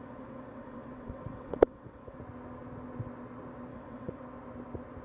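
Steady machine hum with a faint higher whine, broken by one sharp click about one and a half seconds in and a few faint ticks later.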